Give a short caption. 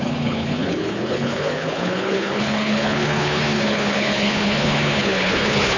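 Pulling tractor engine running hard.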